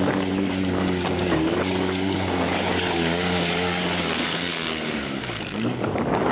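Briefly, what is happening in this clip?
Polaris RZR S side-by-side's engine revving as it climbs a rocky trail toward the microphone.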